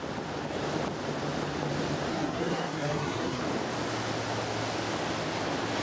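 Motorboat running at speed: the rush of its churning wake and wind buffeting the microphone, over a low steady engine hum.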